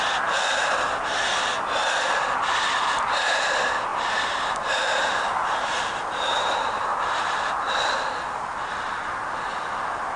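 A man breathing hard in short, gasping breaths, about one a second, growing weaker near the end.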